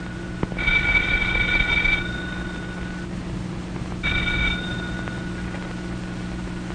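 Telephone bell ringing: a ring about half a second in, then a second, shorter ring a few seconds later that stops as the receiver is picked up. A steady low hum runs underneath.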